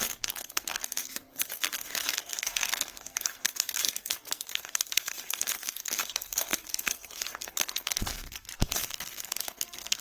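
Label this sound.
plastic wrapper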